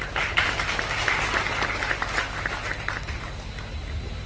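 A crowd clapping: many irregular claps, dense at first and thinning out about three seconds in.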